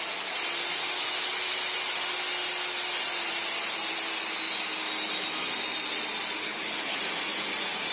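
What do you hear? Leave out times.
Electric diamond core drill boring through a reinforced concrete (RCC) wall: the motor runs steadily under load with a high whine that wavers slightly in pitch, over a dense grinding noise of the bit cutting concrete.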